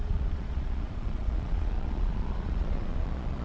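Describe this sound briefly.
BMW F90 M5's twin-turbo V8 idling through its Capristo exhaust, a loud, steady deep rumble.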